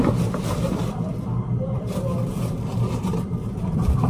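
Paper flour bag crinkling and a plastic measuring scoop scraping through flour and tipping it into a plastic pitcher, with a sharper rustle just after the start.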